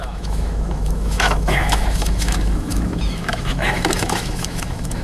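Cast net being shaken out over a bucket: irregular clicks, rattles and rustles of the mesh, its lead chain and the prawns dropping in, starting with a sharp knock. Under it, the low steady hum of the boat's idling motor.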